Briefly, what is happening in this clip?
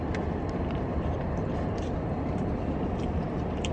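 Steady rumble and hiss inside a car with its engine and ventilation running, with scattered small clicks and rustles of food and packaging being handled.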